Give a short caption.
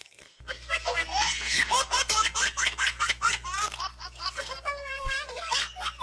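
Loud, hearty laughter.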